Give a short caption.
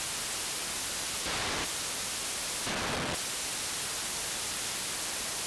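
Loud, steady static hiss like white noise, strongest in the highs, starting abruptly.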